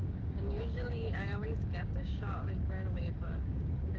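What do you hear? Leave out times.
Loud, steady low rumble of road and engine noise inside a moving car's cabin, under a woman's talking.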